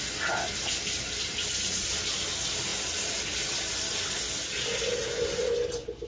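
Kitchen faucet running water into a stainless steel sink. It starts abruptly and is shut off near the end.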